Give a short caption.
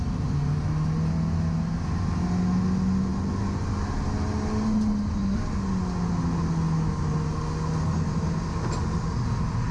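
BMW E36 Compact's engine heard from inside the cabin at speed on a track lap, its note rising and falling several times as the car accelerates, shifts and slows for corners, over steady road and wind noise.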